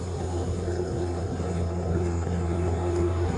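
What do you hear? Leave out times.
Bobcat compact track loader's diesel engine running steadily with a constant whine over its hum.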